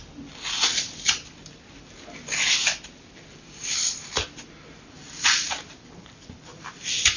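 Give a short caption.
Packed green kinetic sand being crumbled and crushed between the fingers.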